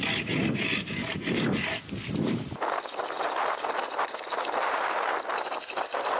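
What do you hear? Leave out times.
A knife blade held at right angles scraping back and forth along a wet spruce paddle shaft in quick repeated strokes, shaving it round and smooth.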